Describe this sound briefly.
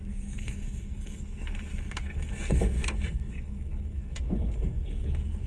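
Steady low rumble with a constant hum inside a standing passenger train carriage. Scattered knocks and clicks break in.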